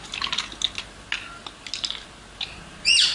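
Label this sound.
parrot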